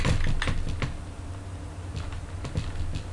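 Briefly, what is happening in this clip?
Computer keyboard keys clicking.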